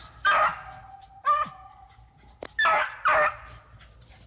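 Dogs barking: four loud barks, the first two about a second apart and the last two close together about three seconds in, with a sharp click just before the third.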